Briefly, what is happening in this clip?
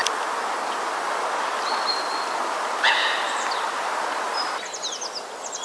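Small songbirds chirping and calling.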